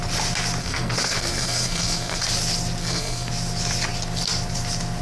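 Steady low electrical hum with a faint steady high tone over it, broken by a few faint clicks and a soft rustle about a second in.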